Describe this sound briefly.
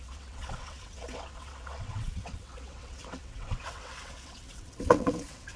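Paddle strokes dipping and sloshing in creek water as a wooden canoe is paddled along.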